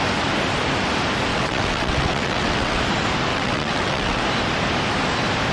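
Steady, even rushing hiss of outdoor background noise with no distinct events, and one small click a little under one and a half seconds in.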